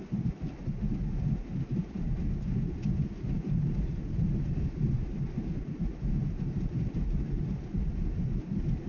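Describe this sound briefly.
Steady low rumble of a jet airliner's engines and airflow heard inside the passenger cabin in flight.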